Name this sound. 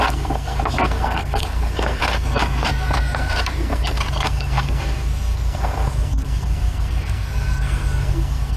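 cat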